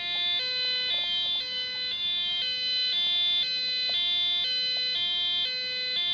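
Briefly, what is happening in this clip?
Two-tone siren from a small loudspeaker driven by a breadboard circuit of two 555 timer ICs.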